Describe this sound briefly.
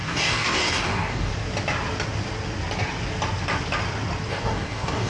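Curry sizzling in pans on a commercial gas range while a metal spoon stirs and scrapes in a pan, with scattered clinks, over a steady low hum.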